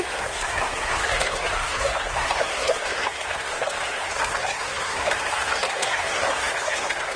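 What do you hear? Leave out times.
Small waterfall pouring over rock into a plunge pool.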